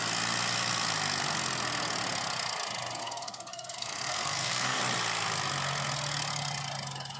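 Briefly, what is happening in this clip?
Sonalika DI 35 RX tractor's diesel engine working under load as it pulls a trolley heaped with soil, its pitch rising and falling several times with the throttle and holding steady in between.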